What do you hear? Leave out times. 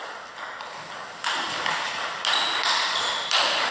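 Table tennis serve and rally.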